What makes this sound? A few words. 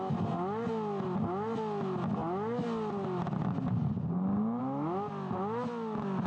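car engine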